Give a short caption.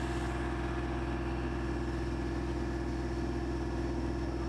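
Construction machinery engine running steadily at a constant speed, an even drone that holds the same pitch.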